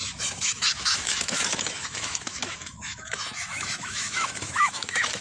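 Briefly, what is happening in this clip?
A crowd of Muscovy ducks jostling in a pen: breathy hissing and scuffling throughout.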